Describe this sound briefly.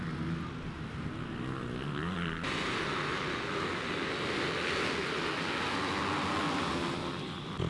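Racing minibike engines revving hard on track, rising and falling in pitch.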